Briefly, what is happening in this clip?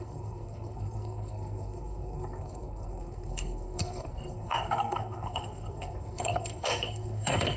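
Small kitchen clinks and taps of utensils against a dish over a steady low hum.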